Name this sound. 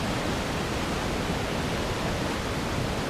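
river rapids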